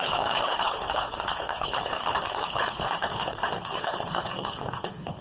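Audience applauding with many hand claps, loudest at the start and thinning out over the last couple of seconds.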